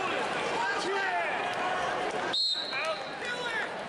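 Many spectators' voices shouting and talking at once, with a referee's whistle blown once, a short steady shrill tone about two and a half seconds in, stopping the wrestling.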